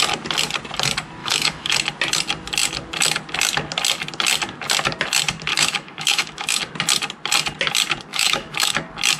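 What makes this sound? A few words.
socket ratchet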